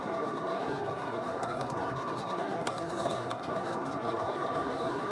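Wire whisk stirring and scraping around an aluminium saucepan as warm milk is mixed into a thick roux and tomato juice base. Under it runs a steady two-tone hum.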